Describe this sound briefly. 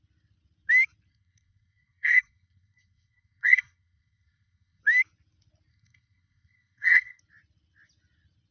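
Grey francolin (teetar) calling.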